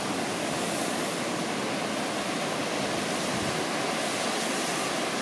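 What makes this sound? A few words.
ocean waves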